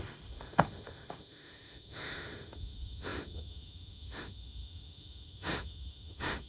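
Steady, high-pitched chorus of night insects, crickets, with a few soft knocks and footsteps scattered through it.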